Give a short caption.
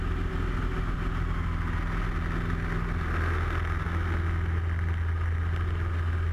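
Light aerobatic plane's piston engine and propeller running at a steady pitch, heard from inside the cockpit with wind rushing past the airframe.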